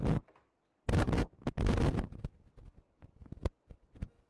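Loud rustling and crackling bursts from a clip-on lavalier microphone being handled and rubbed as the phone is turned around, followed by scattered sharp clicks and pops. The crackle fits the microphone fault the owner cannot explain even after buying a new cable.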